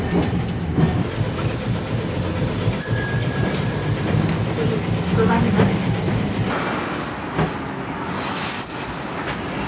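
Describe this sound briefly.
Nagasaki streetcar.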